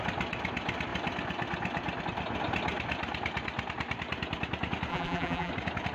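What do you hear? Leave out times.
Diesel tractor engines running hard, a loud, fast, steady chugging of firing strokes, as a small tractor's rear wheels spin in deep mud.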